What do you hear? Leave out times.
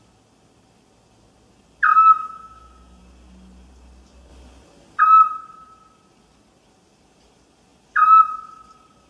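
An owl calling.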